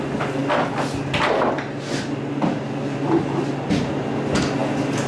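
Deer carcass being pulled by a hind leg and shifted on a grooved floor: scattered scrapes and knocks over a steady machine hum.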